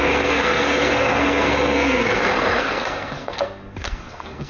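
Countertop blender running at full speed, pureeing chopped onion, pear, ginger and garlic. It is switched off a little over two seconds in and spins down, followed by a few light knocks.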